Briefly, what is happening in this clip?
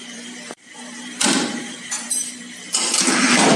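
Metal baking tray being handled on the wire rack of an electric oven (OTG), making scraping slides and sharp metal clinks.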